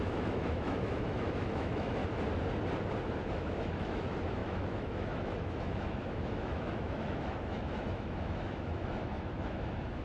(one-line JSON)
{"title": "Manhattan Bridge, Brooklyn, NY, USA - Under the Williamsburg Bridge", "date": "2018-02-14 13:23:00", "description": "Under the Williamsburg Bridge. NYC\nzoom h6", "latitude": "40.70", "longitude": "-73.99", "altitude": "1", "timezone": "America/New_York"}